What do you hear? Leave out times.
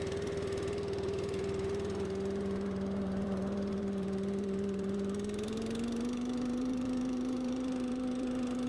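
Billy Goat KV601SP walk-behind leaf vacuum's small petrol engine running steadily as the machine is pushed over dry grass debris.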